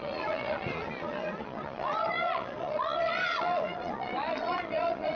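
Several voices shouting and calling out across an open playing field, overlapping one another, with a few long, high calls loudest from about one and a half to three and a half seconds in.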